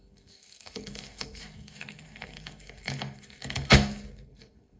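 Knife cutting through the rind of a seedless watermelon: crisp crunching and crackling as the blade works around the top, with a loud crack about four seconds in.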